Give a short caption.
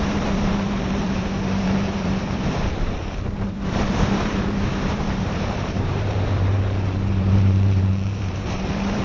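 E-Flite Apprentice's electric motor and propeller running at a steady pitch in flight, with heavy wind noise over the onboard keychain camera's microphone.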